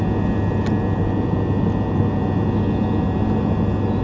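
Steady electrical hum from electric multiple-unit trains standing at the platform, with a few high, steady whining tones over a low drone and one faint click about a second in.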